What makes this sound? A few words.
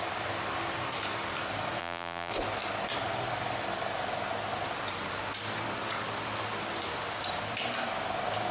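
tableware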